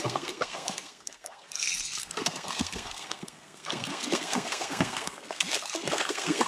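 Hooked brown trout splashing at the surface of a shallow stream as it is played in, in irregular bursts.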